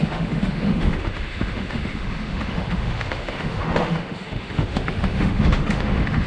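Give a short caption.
Mountain bike rolling down a rocky singletrack: tyres crunching over stones and dirt, with frequent short knocks and rattles from the bike over rough ground, over steady wind noise on the microphone.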